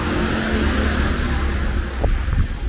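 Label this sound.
van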